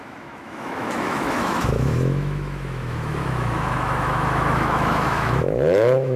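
A Mitsubishi Fortis running through an aftermarket dual-side, single-outlet rear exhaust section. The engine note builds up and holds steady, then near the end the throttle is blipped twice, each rev rising and falling quickly in pitch.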